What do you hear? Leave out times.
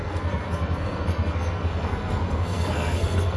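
Diesel-hauled freight train rolling past: a steady low rumble of locomotives and rolling cars, growing louder as the train goes by.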